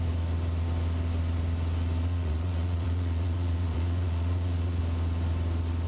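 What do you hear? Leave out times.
Cessna 150's four-cylinder Continental O-200 engine and propeller running steadily in flight, a deep unbroken drone as heard inside the cabin.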